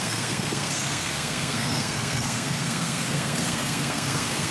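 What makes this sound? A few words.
outdoor ambience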